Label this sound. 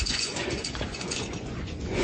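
breathing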